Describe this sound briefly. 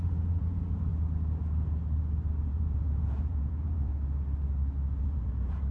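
Ford Capri's custom stainless steel exhaust while driving: a steady pitched exhaust drone under throttle over a deep constant rumble. The drone drops away and returns several times.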